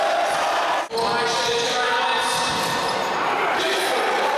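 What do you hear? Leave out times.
Basketball game in a reverberant sports hall: a ball bouncing on the wooden court amid players' and spectators' voices calling out.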